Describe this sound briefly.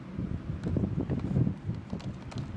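Dog working a plastic paw-shaped puzzle toy for kibble: irregular clicks and knocks of plastic caps and shell, over low rumbling handling noise on the microphone.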